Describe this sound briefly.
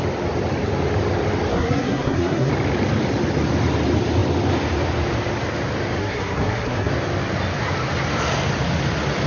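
Steady city street traffic: cars and vans driving past in a continuous stream.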